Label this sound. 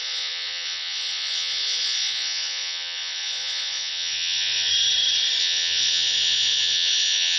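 model locomotive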